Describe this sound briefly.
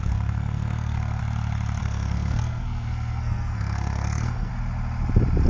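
Sonalika mini tractor's diesel engine running steadily while it pulls a nine-tine cultivator through field stubble.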